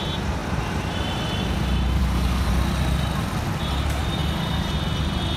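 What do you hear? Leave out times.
City road traffic: cars and motorcycles passing with a steady low engine and tyre rumble that swells as vehicles go by, and a high-pitched tone that comes and goes several times.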